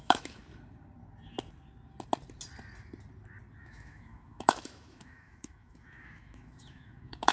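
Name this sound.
cricket ball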